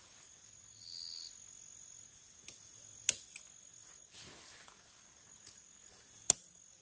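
Tent poles and nylon being handled while a tent is pitched: rustling of the fabric and a few sharp clicks, the loudest two about three and six and a half seconds in, as the poles are fitted. A steady high cricket trill runs underneath.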